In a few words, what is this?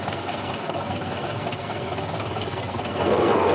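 woman sobbing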